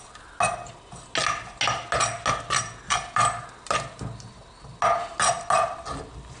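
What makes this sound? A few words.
spoon stirring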